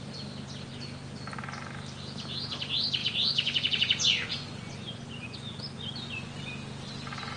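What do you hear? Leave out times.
Outdoor bird chorus: several songbirds chirping and calling over and over.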